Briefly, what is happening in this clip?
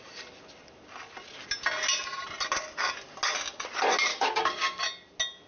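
Thin sheet-metal exhaust heat shield clinking and scraping as it is worked loose and pulled out.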